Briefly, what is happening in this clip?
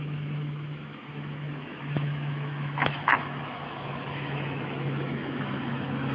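A car engine running at a steady, low pitch as the car comes along the snowy street.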